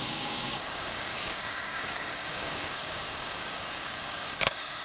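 Steady airflow hiss from a hot air rework station heating a small surface-mount fuse on a graphics card board to desolder it. A single short click sounds about four and a half seconds in.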